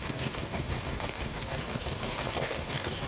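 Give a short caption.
A hoe chopping into and scraping wet mud and clay.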